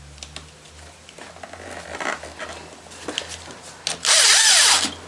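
Cordless drill running down the nut on a starter solenoid terminal: faint handling clicks, then about four seconds in the motor runs for about a second with a wavering whine, and it gives a second short burst near the end.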